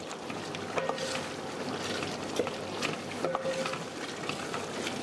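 Chicken karahi gravy sizzling in a metal karahi while a wooden spoon stirs and scrapes through it. The curry is cooking down as the water from the yoghurt and tomatoes dries off.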